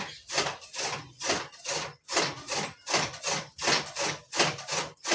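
Hand-turned flywheel chaff cutter (kutti machine) chopping green berseem fodder: a steady rhythm of short swishing cuts, about two to three a second, as the blades slice through each feed of stalks.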